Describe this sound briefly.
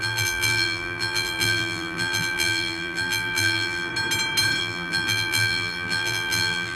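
Classic electric bell of an AŽD 71 level-crossing warning system ringing continuously, a rapid steady clanging at a fixed pitch, warning that a train is approaching.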